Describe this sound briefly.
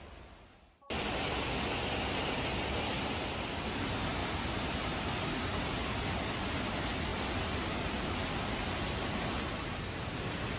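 Steady rush of fast-flowing water.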